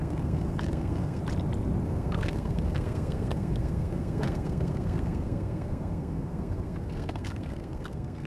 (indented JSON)
{
  "title": "Utena, Lithuania, the last ice - the last ice",
  "date": "2012-03-15 18:15:00",
  "description": "channel at the dam. temperature about 0 degrees of Celsius, evening. The first part of recording is done with contact microphones placed on the tiny ice on the channel bank. The second part is how it sounds in the air. Roaring dam not so far...",
  "latitude": "55.52",
  "longitude": "25.63",
  "altitude": "115",
  "timezone": "Europe/Vilnius"
}